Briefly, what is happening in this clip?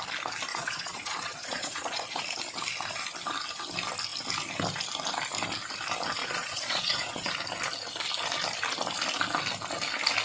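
Chicken wings deep-frying in hot oil: a dense, steady sizzle and crackle.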